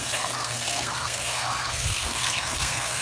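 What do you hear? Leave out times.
Garden hose spray nozzle running steadily, its water splashing against a Newfoundland puppy's mouth as she drinks from the stream.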